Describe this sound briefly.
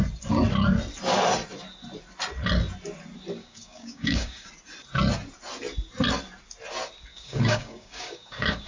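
Domestic pigs, a sow with her piglets, grunting.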